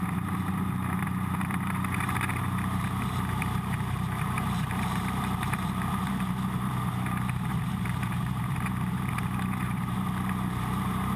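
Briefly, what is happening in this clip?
Jet boat's engine running steadily under way, a constant low drone with a steady rushing noise over it.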